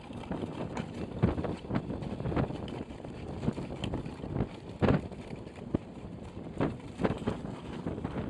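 Wind buffeting the microphone, with irregular bumps and scrapes from a sled being towed at speed over a snow-covered road.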